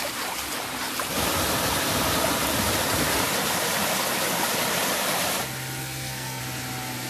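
Small stream splashing down over rocks in a steady rush of water. About three-quarters of the way through the rush drops in level and a steady low hum comes in.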